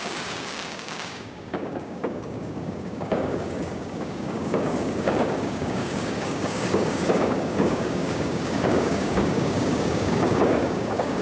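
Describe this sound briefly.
Fireworks going off in a street.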